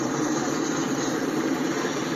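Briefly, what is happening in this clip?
Freight train passing close by: a steady rumble of covered hopper cars and a gondola rolling over the rails.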